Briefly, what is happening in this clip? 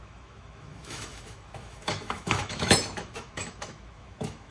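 Irregular metallic clinks and taps of hand tools and parts against an ATV engine under reassembly.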